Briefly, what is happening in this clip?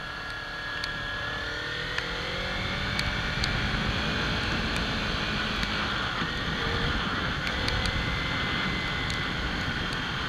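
Kawasaki Ninja 300's parallel-twin engine running under way, with wind noise on the microphone.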